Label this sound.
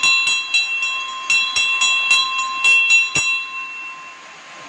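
temple bell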